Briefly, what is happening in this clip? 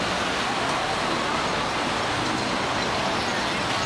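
Busy city street traffic: a steady wash of road noise with the low rumble of bus and car engines.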